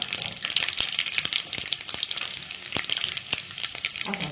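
Mustard seeds, urad and chana dal and cumin frying in hot groundnut oil: a steady sizzle with many small crackling pops, stirred with a wooden spatula in a nonstick kadai.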